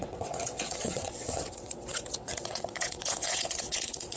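Plastic-foil wrapper of a 2017 Classics football card pack crinkling in the hands as it is picked up and worked open. The short crackles grow denser in the second half.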